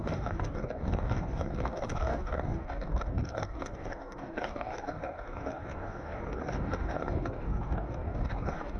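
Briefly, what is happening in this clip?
Steady wind and road noise from riding an e-bike, with wind rushing over the microphone.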